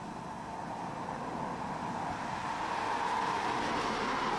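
Road traffic noise: a vehicle passing, its tyre and engine noise growing louder through the second half.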